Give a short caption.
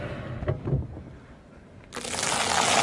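Car tyre rolling onto a pile of popcorn, crushing it.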